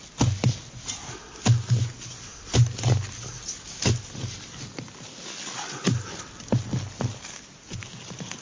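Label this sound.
digging tool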